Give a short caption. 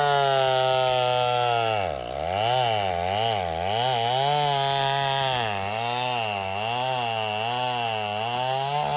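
Stihl two-stroke chainsaw cutting through a tree trunk.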